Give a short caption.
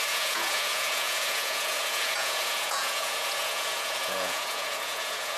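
Diced apple sizzling in hot melted butter and sugar in a stainless steel saucepan as it is stirred with a spoon. The sizzle slowly grows quieter, and there are a few light clicks of the spoon against the pan.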